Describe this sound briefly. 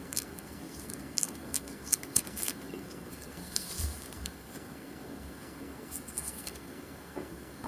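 A clementine being peeled and pulled apart by hand: scattered small crackles and tearing of the peel.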